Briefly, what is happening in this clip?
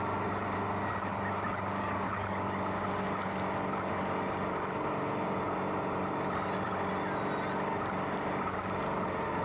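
Motorcycle engines running together, several engine notes overlapping and drifting up and down in pitch.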